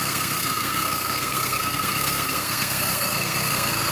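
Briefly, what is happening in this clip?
Brand-new YD100 two-stroke motorized-bicycle engine idling steadily, running gently while still in its break-in period.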